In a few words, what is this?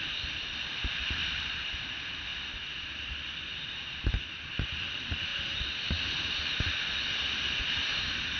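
wind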